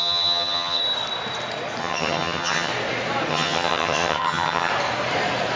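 A referee's whistle blows one long steady blast of about two seconds to start play. Then the futsal ball is kicked and shoes squeak on the hardwood court, with voices echoing around the sports hall.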